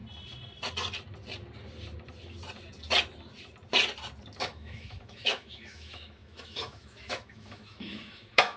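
A hand rubs and works a crumbly wheat-flour mixture in a steel bowl, with irregular sharp clicks and knocks against the bowl. The loudest knock comes near the end.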